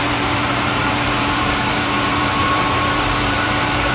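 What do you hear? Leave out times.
Miniature hot-air Stirling engine model with a brass flywheel and glass cylinder running steadily on its spirit-lamp flame, giving an even mechanical whirr with a constant hum.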